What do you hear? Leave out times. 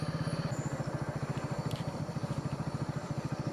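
Motorcycle engine running at a steady speed, its exhaust giving a fast, even pulsing.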